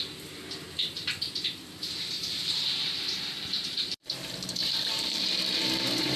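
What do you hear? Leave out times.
Battered horn-plantain (pisang tanduk) slices deep-frying in hot oil in a wok, sizzling with scattered crackles and spits.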